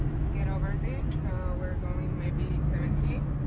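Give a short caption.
Nissan March hatchback driving along a paved road, heard from inside the cabin: a steady low drone of engine and tyres.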